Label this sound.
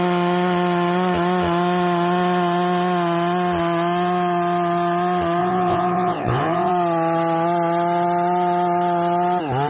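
chainsaw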